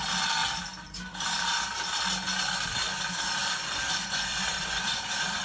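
Hand chain hoist (chain falls) being hauled, its chain running and rattling through the hoist, a steady scraping rattle.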